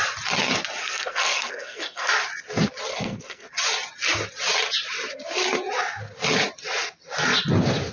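A thin wire saw rasping back and forth through a buffalo's horn in quick, even strokes, about two a second, as the horn is cut off near its base.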